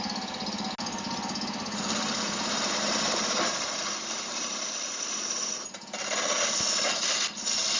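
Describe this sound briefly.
Hand-held turning tool cutting into a large wooden blank spinning on a wood lathe: a loud, high hiss of shavings tearing off, in repeated strokes broken by short pauses.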